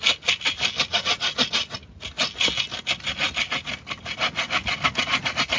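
Folding bow saw cutting through a dead branch for firewood, in fast back-and-forth strokes with a brief pause a little over one and a half seconds in.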